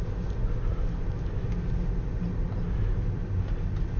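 Steady low road and tyre rumble inside the cabin of a moving Tesla Model 3 electric car.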